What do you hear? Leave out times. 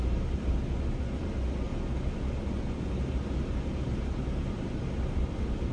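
Steady low road and engine rumble inside a moving car's cabin.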